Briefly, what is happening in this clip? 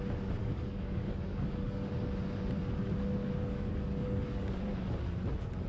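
Racing speedboat's engine running at steady high speed as the hull skims across open water, with wind buffeting the microphone.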